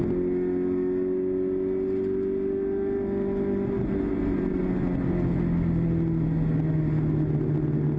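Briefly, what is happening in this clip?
Classic Mini's four-cylinder BMC A-series race engine, heard from inside the cabin at full throttle.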